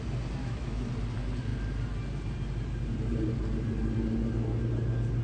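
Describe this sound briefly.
Car engine running steadily with a low, even rumble; faint voices in the background.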